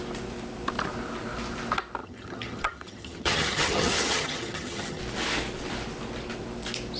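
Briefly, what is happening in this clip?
Close handling noise.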